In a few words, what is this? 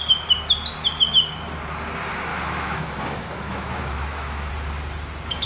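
bulbul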